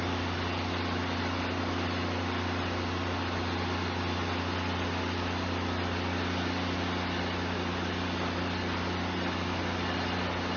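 Loud, steady engine hum of an idling locomotive at a station platform: a deep drone with a few low steady tones over an even rushing noise, holding one level without rising or falling.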